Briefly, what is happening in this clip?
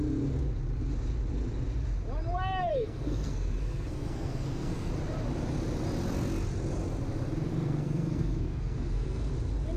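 Motorcycle tricycle running along a street, heard from inside its passenger sidecar: a steady low engine and road rumble.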